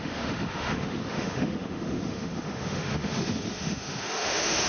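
The turbine engine of an RC model F-14 Tomcat jet running on the runway: a high whine over a rushing roar. It grows louder and shriller about four seconds in.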